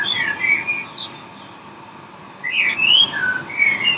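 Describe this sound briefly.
Birdsong.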